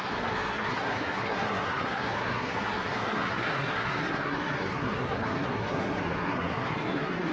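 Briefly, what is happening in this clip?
Steady city road-traffic noise, with the hum of vehicle engines coming and going.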